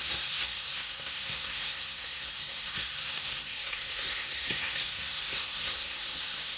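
Mushrooms, carrots and green peas sizzling in a hot non-stick frying pan while a silicone spatula stirs them, with light taps and scrapes against the pan. A few louder knocks come near the end.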